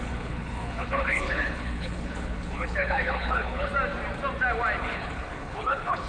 中正區梅花里, Taipei City - occupied
Student activism, Walking through the site in protest, People and students occupied the Executive Yuan
23 March, ~10:00